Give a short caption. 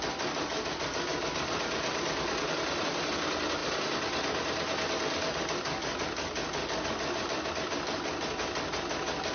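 CNY computerized embroidery machine stitching out a design: a rapid, even clatter of needle strokes as the hoop shifts, running on a newly fitted rotary hook.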